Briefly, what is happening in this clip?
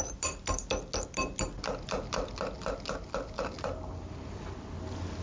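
Wire whisk beating a raw egg in a small glass bowl.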